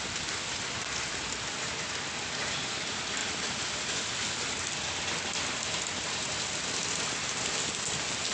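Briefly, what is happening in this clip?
Steady rain falling on wet street pavement and puddles, with many small drop ticks close by.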